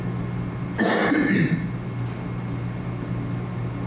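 A single harsh cough about a second in, over a steady low room hum.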